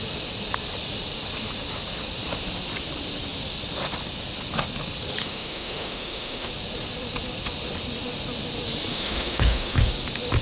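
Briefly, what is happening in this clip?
Steady high-pitched chorus of insects such as crickets or cicadas.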